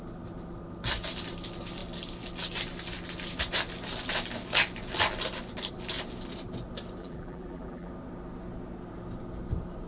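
Trading card pack wrapper being torn open and crinkled by hand: a run of sharp crackles for about six seconds, then it goes quieter.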